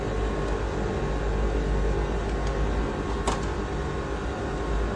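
Light metallic clicks of valve-cover nuts and washers being handled on a Honda B16A engine's valve cover, the sharpest about three and a half seconds in, over a steady mechanical hum.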